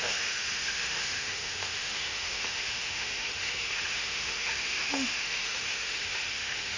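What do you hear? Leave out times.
Whole fish frying in hot oil in a wok over a charcoal stove: a steady sizzle.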